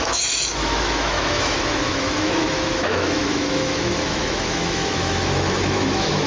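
Steady whirr of a small electric fan on the workbench, with a couple of handling clicks, the sharpest about two and a half seconds in, and a low mains hum from a pistol-grip soldering gun building near the end.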